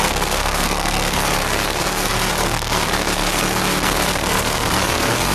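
Clipped-wing Cub's piston engine and propeller running loud and steady, picked up close from the landing gear. About five and a half seconds in, the engine speeds up and its pitch rises to a higher steady note.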